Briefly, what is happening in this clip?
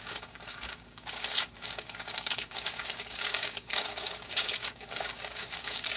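Packaging crinkling and rustling in irregular bursts as a parcel is opened by hand.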